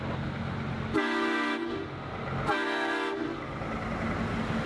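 Two short blasts of a Scania cement mixer truck's air horn, about a second and a half apart, over the steady running of the truck's diesel engine.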